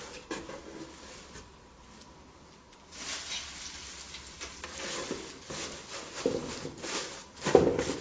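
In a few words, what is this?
wood shavings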